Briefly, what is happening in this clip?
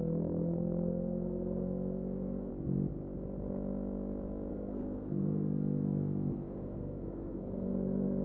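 Kawasaki Ninja 400's parallel-twin engine through an Akrapovic full exhaust system, riding along with the revs climbing and dropping back again and again.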